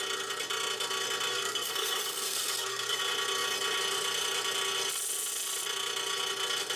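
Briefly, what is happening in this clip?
Bench belt-and-disc sander running steadily, with repeated short grinding rasps as the cut end of a steel bolt is touched to the sanding disc. It is taking the burr off the bolt's cut edges so the bolt will start in the threads without stripping.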